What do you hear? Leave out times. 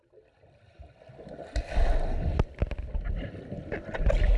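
Swimming-pool water heard from under the surface: a muffled churning and gurgling rumble with scattered knocks.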